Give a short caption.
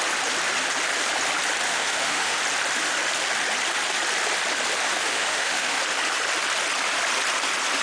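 Steady rush of water.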